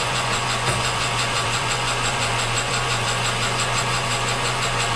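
Metal lathe running steadily: a steady machine hum with a fast, even ticking over it.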